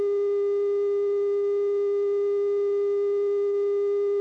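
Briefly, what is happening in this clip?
Steady 420 Hz television test tone sent with color bars, the off-air bars-and-tone signal, holding one unchanging pitch with faint overtones above it.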